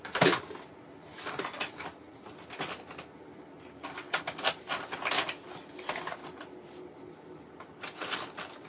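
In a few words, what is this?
pencils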